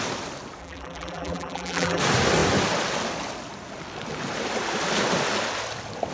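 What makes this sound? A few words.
lake waves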